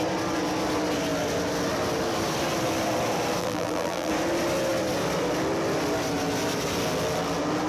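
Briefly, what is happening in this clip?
A pack of USAC Silver Crown open-wheel race cars racing on a dirt oval: many engines at high revs together, their pitch rising and falling as the cars lap past.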